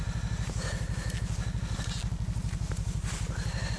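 An engine idling steadily nearby, a low, even, rapid pulse.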